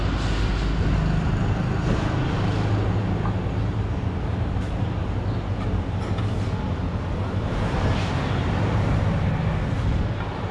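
Steady low rumble of busy street background noise, traffic-like, with a few faint clinks.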